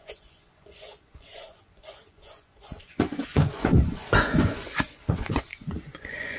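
Paper and craft materials being handled on a tabletop: faint scattered rustles and taps, turning louder and busier about halfway through.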